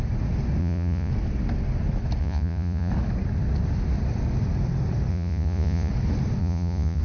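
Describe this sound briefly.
Steady low rumble of a DN iceboat's runners sliding fast over lake ice, mixed with wind on the microphone.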